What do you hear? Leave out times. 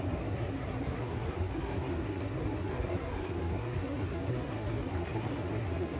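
MTR M-Train electric multiple unit running, heard from inside the passenger car: a steady, loud rumble of wheels on rail and running gear.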